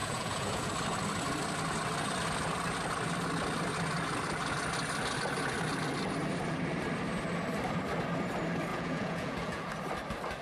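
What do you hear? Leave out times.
Class 50 diesel locomotive 50 007 accelerating away with its train.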